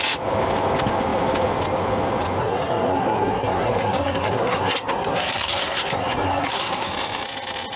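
Arc welding a steel bushing into place. The arc's crackling hiss starts about five and a half seconds in and breaks off briefly near the end, over a steady machine hum.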